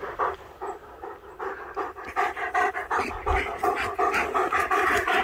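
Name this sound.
dog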